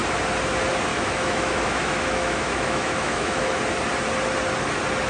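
Car wash tunnel equipment running steadily: an even rush of air and machinery with a faint constant whine, while a foam cloth top brush spins down over a passing vehicle.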